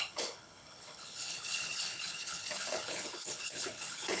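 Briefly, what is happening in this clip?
Wire whisk beating béchamel sauce in a stainless steel pot: a fast, steady clinking and scraping of the wires against the pot.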